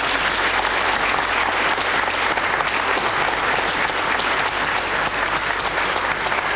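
Audience applauding, loud dense clapping held at a steady level.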